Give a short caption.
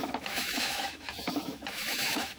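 Sewer inspection camera and its push cable being fed down a drain pipe: continual irregular rubbing and scraping with frequent sharp clicks and knocks as the camera head drags along the pipe walls and over joints.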